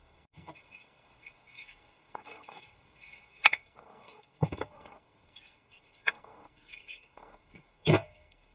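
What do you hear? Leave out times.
Metal hand tools and engine parts being picked up and set down on a wooden workbench: scattered clinks and knocks.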